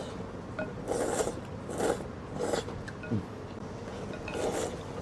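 A man slurping noodles from a bowl of soup noodles: about six short, noisy sucking slurps, the strongest about a second in.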